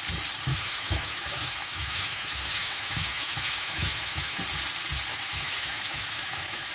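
Diced mixed vegetables sizzling in hot oil in a nonstick wok, stirred with a spatula that scrapes and taps against the pan about twice a second.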